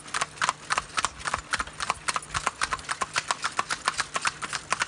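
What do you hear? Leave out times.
Pair of carriage horses trotting on an asphalt road.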